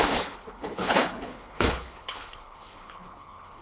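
Things being handled on a stone kitchen counter: a few brief rustling scrapes in the first second or so, then a single sharp knock just under two seconds in.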